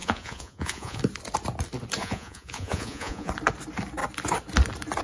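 Cardboard box being opened by hand: flaps folding and scraping and foam packing being handled, a run of irregular small knocks and rustles with one louder thump near the end.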